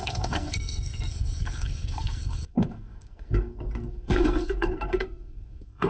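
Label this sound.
water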